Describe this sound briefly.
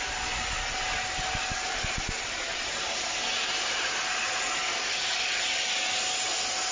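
Vacuum cleaner running steadily with its brush nozzle being drawn over a cat's fur.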